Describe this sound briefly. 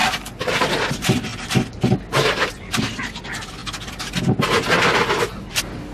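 Gloved hands working wet clay and granular bonsai soil on a slab: irregular rustling, scraping and gritty handling noises.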